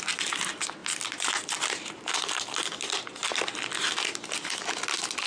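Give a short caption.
Foil wrapper of a Pokémon trading card booster pack crinkling in the hands as it is handled and opened, a dense run of sharp, irregular crackles.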